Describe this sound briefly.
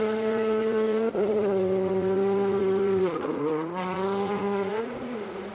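Hyundai i20 Coupe WRC rally car's turbocharged four-cylinder engine at full effort on gravel, revs climbing and falling sharply again and again through gear changes over a series of passes.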